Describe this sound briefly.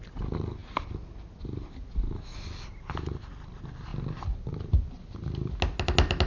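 Ragdoll cat eating wet cat food from a glass bowl.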